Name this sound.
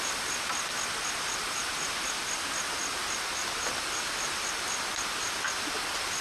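tamping pole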